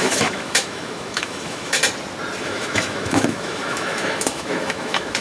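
Scattered light clicks and taps of a paint bottle and brush being handled on a hobby desk, with one louder knock about three seconds in.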